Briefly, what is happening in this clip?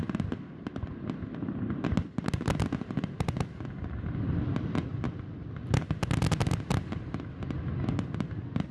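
Fireworks going off in quick succession.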